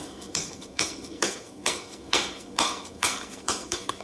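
Hands slapping a ball of moist mashed potato between the palms to flatten it into a patty, sharp evenly spaced slaps about two a second.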